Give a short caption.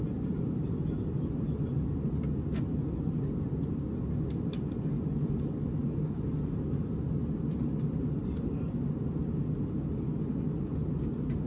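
Steady low rumble of an Airbus A321's engines and airflow heard from inside the passenger cabin, unchanging throughout, with a few faint clicks.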